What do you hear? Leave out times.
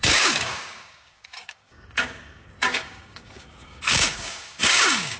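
Cordless impact wrench fired in five short bursts to break loose the exhaust pipe-to-manifold nuts. The first and last bursts trail off in a falling whine as the motor spins down.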